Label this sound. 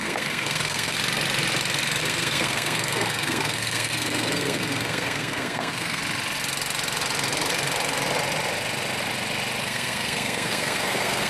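garden tractor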